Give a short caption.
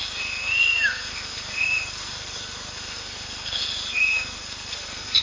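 Wild birds calling.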